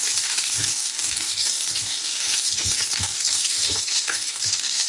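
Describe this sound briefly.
Egg-and-cornstarch-coated king crab leg pieces frying in hot oil in a pan: a steady sizzle with small clicks as the pieces are turned.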